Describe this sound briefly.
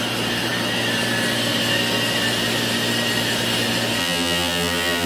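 Steady machine hum and hiss with a few constant low and high tones, unchanging throughout.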